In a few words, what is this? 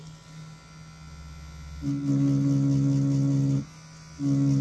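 tattoo machine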